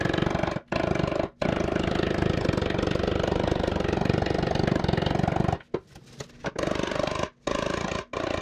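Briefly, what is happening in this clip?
A loud power tool working the sheet-steel fuel tank, running in long stretches that stop abruptly several times, over a low steady hum.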